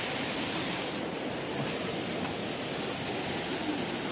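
A mountain waterfall's water rushing steadily.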